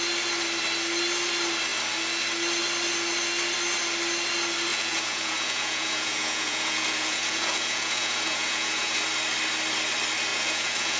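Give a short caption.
NutriMill Classic electric grain mill running steadily, grinding wheat berries into fine bread flour: a loud, even motor noise with a high whine.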